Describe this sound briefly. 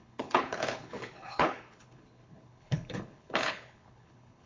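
A padlock and metal lockpicking tools being handled and clamped into a bench vise: a string of uneven metallic clacks and clinks, some with a short ring.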